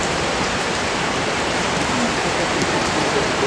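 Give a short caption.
Steady rain hiss.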